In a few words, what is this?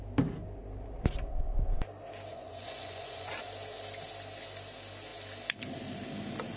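gas stove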